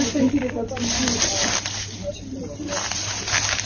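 Rustling handling noise as gloved hands turn a large plastic beer bottle, in three short bursts.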